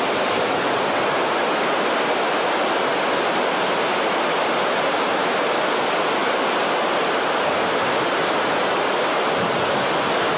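Steady rushing roar of a large waterfall, an even noise that does not change.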